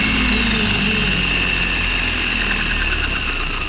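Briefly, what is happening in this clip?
Align T-Rex 550 flybarless electric RC helicopter heard from its own airframe: a steady high motor-and-gear whine over the rotor wash, which spools down after landing.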